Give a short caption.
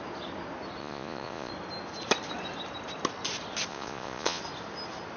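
Tennis ball struck by rackets and bouncing on a hard court during a rally.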